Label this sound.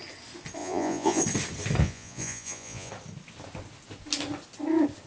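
puppy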